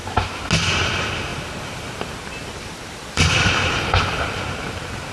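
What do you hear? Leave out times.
Aerial fireworks shells booming: four sharp bangs.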